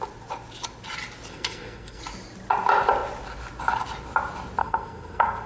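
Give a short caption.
Needle-nose pliers clicking and scraping on a bolt in the metal yoke of a ceiling fan motor as it is loosened.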